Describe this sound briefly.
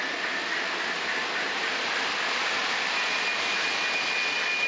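O gauge model freight trains running on three-rail track: a steady rolling rumble of wheels and motors.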